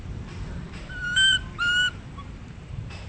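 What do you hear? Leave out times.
Baby monkey giving short, high, squeaky cooing calls.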